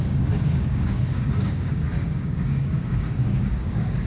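Canadian Pacific freight boxcars rolling past close by: a loud, steady rumble of wheels on the rails.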